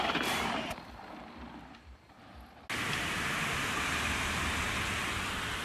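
A steady rushing noise, like rain or wind on a phone's microphone, starts suddenly about three seconds in after a quieter stretch.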